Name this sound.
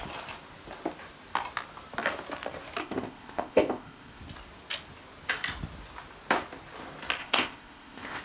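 metal clatter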